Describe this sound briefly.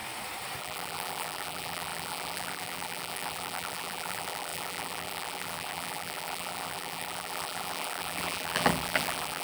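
Minced meat and onions sizzling as they fry in a pot, with a wooden spatula stirring and knocking against the pot's sides.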